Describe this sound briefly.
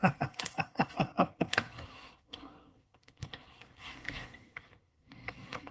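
A screwdriver turns screws in a Commodore VIC-20 power supply's plastic case, giving scattered sharp clicks and creaks.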